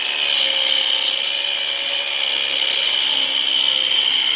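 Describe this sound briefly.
Sturm AG9020CL cordless angle grinder with a diamond cutting disc, running off a 12 V battery and cutting into brick: a steady high motor whine with grinding, its pitch sagging and wavering as the disc bites.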